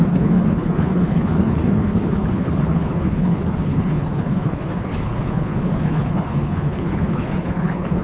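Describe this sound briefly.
Steady city street ambience: a continuous low rumble of traffic and city hum.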